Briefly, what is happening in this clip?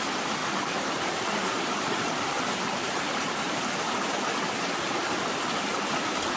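Stream water rushing steadily.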